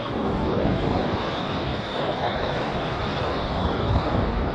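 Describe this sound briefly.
Airflow rushing over the microphone of a harness-mounted camera on a paraglider in flight.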